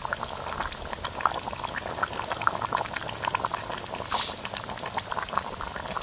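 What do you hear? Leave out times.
A pot of abgoosht (lamb and vegetable broth) bubbling at a boil over an open fire.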